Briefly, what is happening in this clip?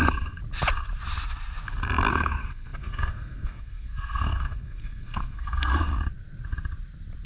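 Muffled rushing water and low rumble around a waterproof camera in the lake.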